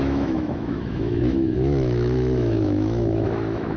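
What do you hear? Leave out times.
Pit bike engine revving hard and dropping back again and again.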